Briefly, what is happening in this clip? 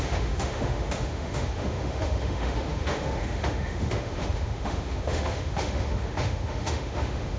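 Rapid-transit train running on elevated track: a steady rumble with sharp clicks of the wheels over rail joints.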